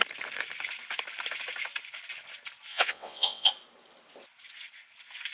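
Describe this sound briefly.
Footsteps and clothing rustle of a person walking and climbing carpeted stairs, with irregular light knocks and rubbing close to the microphone.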